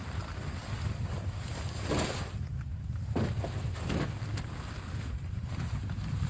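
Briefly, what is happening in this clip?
Wind rumbling on the microphone while an ice-fishing shanty's fabric and frame are handled, with several sharp knocks as the shelter is pulled up from its sled base.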